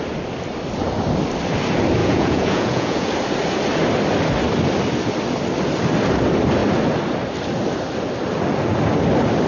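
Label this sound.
waves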